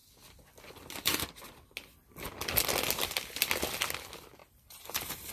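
Clear plastic plant sleeve crinkling as it is pulled off a potted plant by hand, in irregular bursts, loudest about halfway through.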